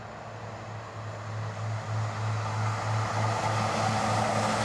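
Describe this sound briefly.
Two passing trains.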